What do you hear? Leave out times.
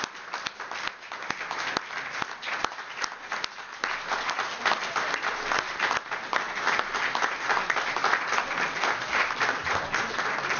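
An audience applauding: many people clapping in a room, sustained and fairly loud.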